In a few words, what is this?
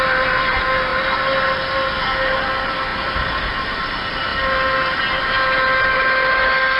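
model boat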